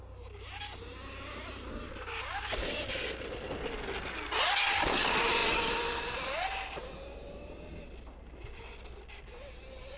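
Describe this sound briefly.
KTM SX-E 5 electric kids' dirt bike, its motor whining with the pitch rising and falling as the throttle is worked.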